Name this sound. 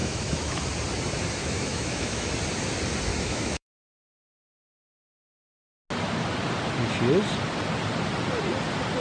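red deer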